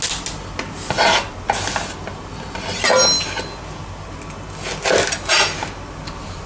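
Chef's knife slicing through white cabbage on a wooden cutting board: a handful of separate cuts, the loudest about three seconds in, with cling film rustling around the cabbage at the start.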